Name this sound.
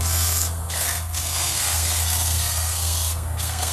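aerosol spray can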